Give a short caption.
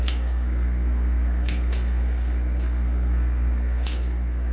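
Grooming scissors snipping a dog's coat.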